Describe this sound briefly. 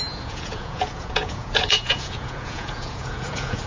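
Metal clicks and clinks of hand-tool work on a Triumph Stag gearbox's bellhousing and clutch release parts.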